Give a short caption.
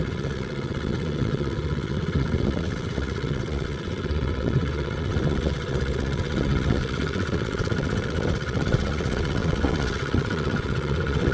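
Single-cylinder diesel engine of a two-wheel walking tractor running steadily under load, pulling a trailer through deep mud.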